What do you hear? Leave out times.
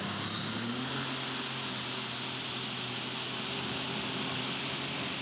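Turbocharged diesel engine of a Case light super stock pulling tractor running at full power under load.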